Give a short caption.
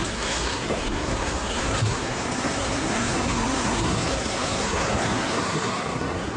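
River water rushing and splashing around a kayak on a riffle, with wind noise on the microphone.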